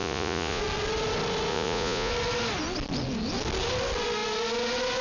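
FPV racing quadcopter's motors and propellers whining, heard from the onboard camera along with rushing air. The pitch dips sharply about three seconds in and climbs back as the throttle is eased off and opened again.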